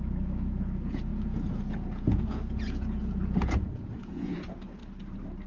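Honda outboard motor running steadily at trolling speed. Two sharp knocks and some clatter come about two and a half and three and a half seconds in, as a fishing rod is pulled from its holder after a strike, and the engine hum then drops away.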